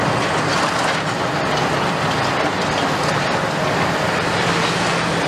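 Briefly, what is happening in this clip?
Kobelco hydraulic excavators working a pile of concrete rubble: a steady diesel engine hum under continuous crunching and cracking of broken concrete being crushed by the attachment.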